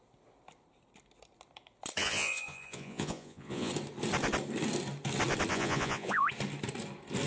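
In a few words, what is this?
toy train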